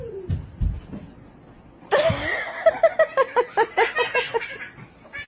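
A person laughing in a quick run of short ha-ha pulses, about five a second, starting about one and a half seconds in and lasting about three seconds.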